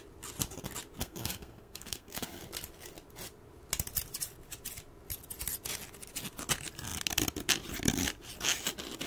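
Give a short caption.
Metal scissor blades opening, closing and sliding against each other, a quick irregular run of snips and scrapes.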